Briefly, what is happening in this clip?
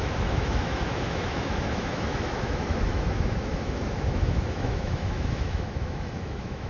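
Sea waves breaking and washing up onto a rocky beach.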